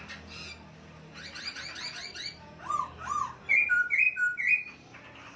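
Caged songbirds singing: a fast run of short chirping notes about one and a half seconds in, then two loud arched notes and three clear whistled notes, each stepping down in pitch.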